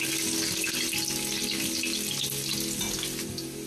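Potato cubes sizzling as they fry on high flame in hot mustard oil in a metal kadai, with a metal spatula scraping and clinking against the pan as they are stirred. The stirring strokes thin out and the sizzle gets quieter near the end.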